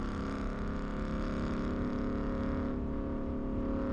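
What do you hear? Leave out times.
Ford Mustang engine heard from inside the cabin under hard track driving. Its pitch climbs and falls with the throttle.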